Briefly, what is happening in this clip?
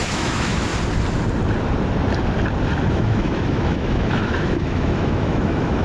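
High-tide ocean surf washing and foaming against the foot of an eroded concrete seawall.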